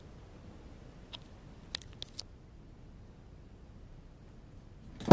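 Handling noise: a few light clicks in the middle, then a short, loud rattling clatter a little before the end.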